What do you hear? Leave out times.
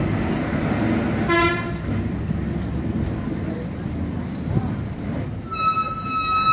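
A bus running with engine and road rumble, heard from inside at an open window, broken by several horn toots.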